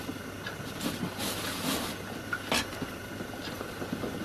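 A kitten climbing over boxes and a heap of cloth: faint rustling with a few light knocks, the sharpest one just past the middle and a pair of small clicks near the end.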